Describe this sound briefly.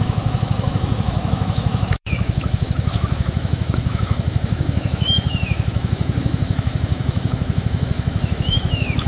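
Steady high-pitched insect chorus.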